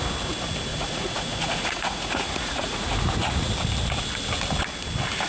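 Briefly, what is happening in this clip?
Hoofbeats of a ridden horse working on a sand arena, with a few sharp, irregularly spaced clicks scattered through.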